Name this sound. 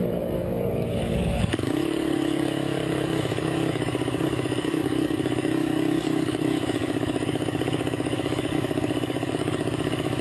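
dragster engine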